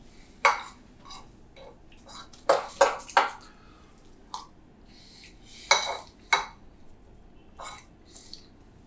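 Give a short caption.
Dishes and cutlery clinking and knocking.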